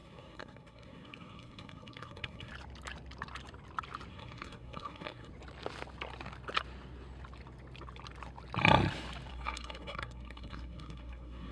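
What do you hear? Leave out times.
Tamworth pig rooting in frozen soil with its snout: snuffling, crunching and chewing, with many small crackling clicks.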